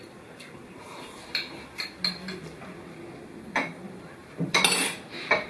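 Metal spoons tapping and scraping against ceramic bowls as people eat: scattered light clinks, with the loudest cluster about five seconds in.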